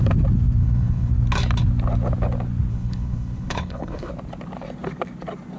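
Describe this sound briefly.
Mussel shells clacking as they are handled and dropped into a stainless steel pot: a handful of sharp separate clicks.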